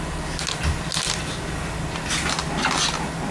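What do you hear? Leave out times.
A few light clicks and taps of snack packaging being handled on a table: plastic icing-pen tubes and a cardboard snack box.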